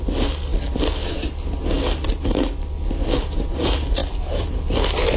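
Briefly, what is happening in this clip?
Crunching and chewing of crushed ice dusted with matcha powder, close to a clip-on microphone: a dense, unbroken run of crisp crackles.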